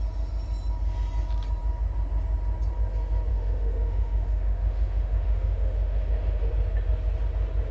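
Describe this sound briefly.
Train rolling past on the rails: a steady low rumble that builds slowly, with thin whining tones above it.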